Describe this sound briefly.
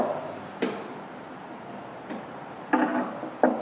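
Wooden chess pieces clacking onto a wooden board during fast blitz play, with pieces captured and lifted off, along with sharp clicks of chess clock buttons being hit between moves.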